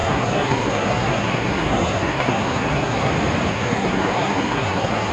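Floodwater rushing in a fast, shallow torrent over paving: a loud, steady rush of water with no breaks.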